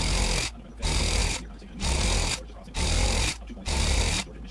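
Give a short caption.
Handheld electric tufting gun punching yarn into rug backing cloth.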